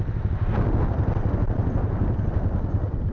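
Small motorcycle running flat out at close to 120 km/h, its engine under a loud, steady rush of wind buffeting the microphone.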